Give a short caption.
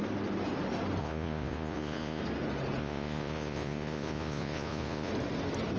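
Rush-hour city traffic heard from a moving bicycle: a steady rush of wind and road noise.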